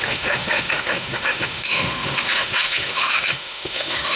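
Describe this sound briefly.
Grated garlic sizzling as it fries in a little oil in a pot, with a spoon stirring it and scraping against the pot in quick, irregular strokes.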